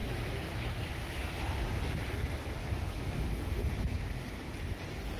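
Wind buffeting the microphone in a low, uneven rumble, over a steady rush of sea surf.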